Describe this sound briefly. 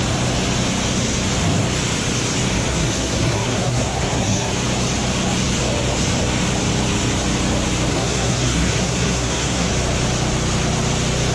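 Pressure washer running steadily, with its water spray hissing against a tow truck's wheels and body as the soap is rinsed off.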